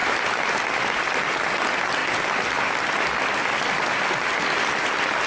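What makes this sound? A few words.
crowd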